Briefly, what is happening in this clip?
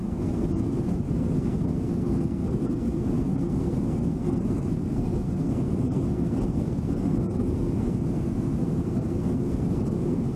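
Waterfall and whitewater rushing, a steady low rumble without a break.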